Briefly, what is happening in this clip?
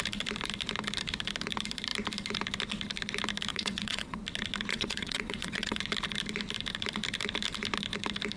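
Steady fast typing on an Mc65 mechanical keyboard with an aluminium plate, Gateron KS3 switches lubed with Krytox 205g0 and filmed, and GMK keycaps.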